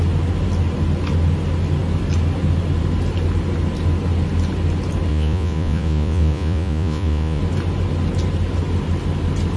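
A steady low hum throughout, with faint scattered clicks and taps of people eating by hand from plates.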